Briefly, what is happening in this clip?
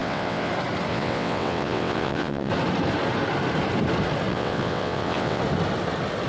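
2008 Toyota Tundra's 5.7-litre V8 idling steadily.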